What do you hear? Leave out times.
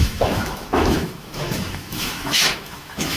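Hurried footsteps and movement of a person climbing stairs and moving along a hallway: a string of irregular knocks and scuffs.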